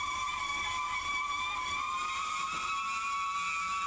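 Plasser & Theurer 08-16/4x4 C80-RT track tamper's running gear squealing as it rolls slowly past: one long, high, metallic squeal that rises slightly in pitch and cuts off right at the end, over a low rumble.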